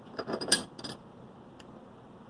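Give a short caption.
Short metallic clinks and light knocks as a metal model-locomotive frame is handled and set in a steel milling vise.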